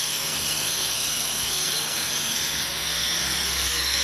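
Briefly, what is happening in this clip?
Small corded handheld grinder running steadily as it cuts engraved lines into a concrete slab: a continuous grinding hiss over a motor whine that wavers slightly in pitch.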